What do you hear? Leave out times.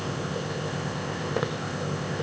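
Steady low hum of a kitchen fan.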